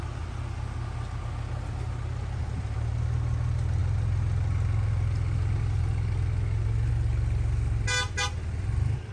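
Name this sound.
car engine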